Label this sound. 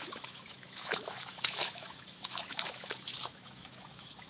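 water splashing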